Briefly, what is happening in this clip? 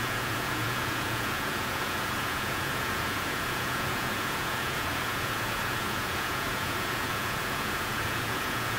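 Steady faint hiss of room tone and recording noise, with a faint low hum underneath; no distinct sounds stand out.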